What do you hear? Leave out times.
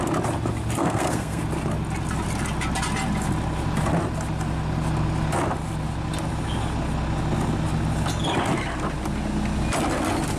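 A Mack MR garbage truck's diesel engine runs as the truck rolls up and slows.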